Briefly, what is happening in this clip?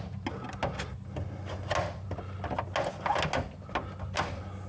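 Irregular clicks, knocks and scrapes of a screwdriver and a thick aluminum service wire being worked into a lug inside a metal breaker panel, over a steady low hum.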